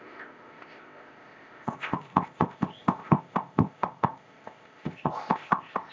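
Stone pestle pounding in a hand-hewn stone mortar: a fast, even run of sharp knocks, about four to five a second, starting about one and a half seconds in, with a short break in the middle.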